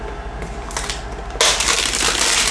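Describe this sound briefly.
A cardboard hanger box of trading cards being handled and opened.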